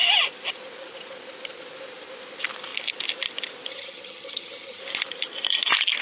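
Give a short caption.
Underwater audio from a fishing-line camera.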